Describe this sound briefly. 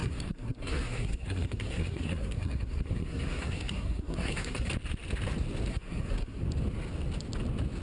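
Wind buffeting a helmet-mounted camera's microphone on a fast downhill mountain-bike descent, mixed with tyre and frame noise from the dirt trail and occasional sharp knocks over bumps.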